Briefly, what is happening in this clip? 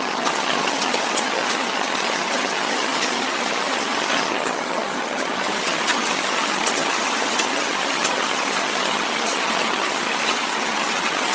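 Steady rushing hiss, even and unbroken, with a scatter of faint ticks and knocks.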